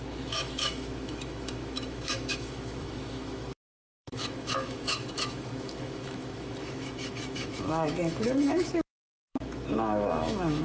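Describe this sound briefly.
Kitchen knife blade scraping goat skin to strip off the hair still left on it, a run of short, quick strokes in bursts.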